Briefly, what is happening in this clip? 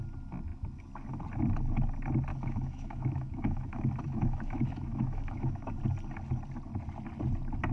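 Water slapping and sloshing against a kayak's hull at sea.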